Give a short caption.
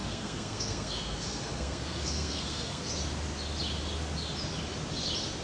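Birds chirping: short, high chirps in quick, irregular succession over a steady background noise, with a faint low hum now and then.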